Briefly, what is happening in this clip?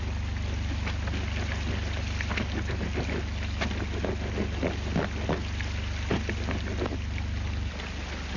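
Water splashing and sloshing in a tin washtub as clothes are washed by hand, in many small irregular splashes over a steady low hum.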